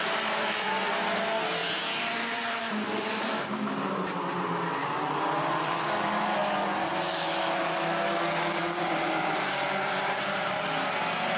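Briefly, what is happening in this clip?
A pack of compact-class race cars running together, several engines revving up and down in overlapping pitches as they go through the turns and down the straights.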